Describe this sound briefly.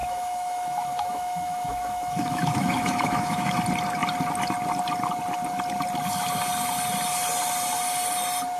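Scuba diver breathing through a regulator underwater.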